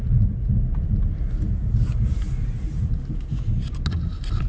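Holden VE Commodore ute driving, heard from inside the cabin: a steady low engine and road rumble, with a few light ticks in the last second.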